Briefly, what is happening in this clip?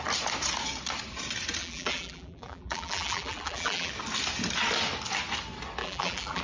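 Rapid clicking, scratching and clattering as a small dog scrambles on a hardwood floor and knocks hard plastic toys about.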